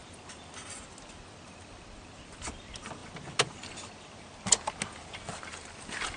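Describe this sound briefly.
Light, sharp clicks and small taps at irregular intervals from a blade fuse being pushed back into a truck's under-dash fuse panel and small parts being handled.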